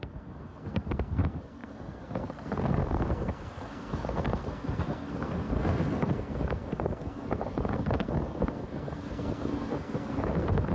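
Wind buffeting a phone's microphone in gusts on the open top deck of a moving bus, over a rumble of road traffic.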